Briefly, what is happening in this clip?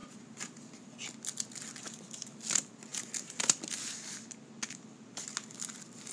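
Trading card pack wrappers from a box of 1990 Score football crinkling and tearing as the packs are handled and opened, in irregular crackles and rustles.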